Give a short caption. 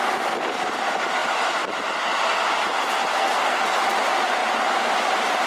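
Keikyu 600 series electric train running in close alongside the platform.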